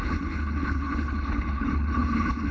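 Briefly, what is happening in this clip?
Steady, loud rumble of wind buffeting an action camera's microphone during a fast descent, even throughout with no breaks.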